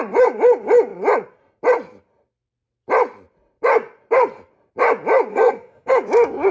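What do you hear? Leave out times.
Goldendoodle alert-barking at squirrels outside the window: loud barks in quick volleys of one to four, with short pauses between. A few low, drawn-out growls slide up or down in pitch and lead into some of the volleys.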